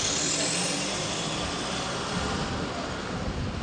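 Toyota Land Cruiser Prado SUV pulling away and driving off across a car park, its engine and tyres fading as it goes. A thin high whine rises steadily in pitch over the first two seconds.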